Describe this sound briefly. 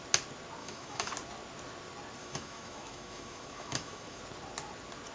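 Scattered small clicks and taps of fingers handling the sheet-metal frame of an LCD panel and the LED backlight's wire.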